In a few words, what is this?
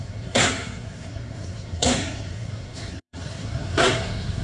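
chopping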